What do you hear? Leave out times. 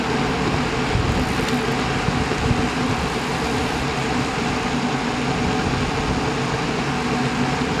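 Steady road and wind noise from a road bike riding in a group at about 30 km/h: tyres humming on asphalt and air rushing past the camera.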